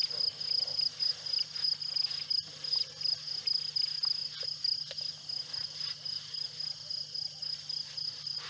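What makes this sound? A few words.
cricket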